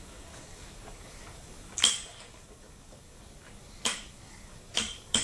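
Eating sounds: about five sharp, short clicks at irregular intervals, the loudest about one and a half seconds in, while a person chews boiled maize kernels.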